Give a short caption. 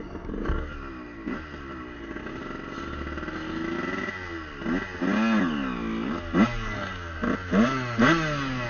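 Dirt bike engine being ridden off-road, revving up and down through repeated throttle openings and closings.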